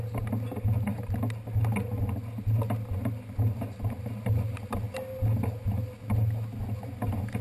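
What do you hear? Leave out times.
A bicycle pushed along a wet pavement, heard through a handlebar-mounted GoPro's waterproof housing: a steady muffled rumble with frequent small knocks and rattles from the bike and mount jolting over the paving.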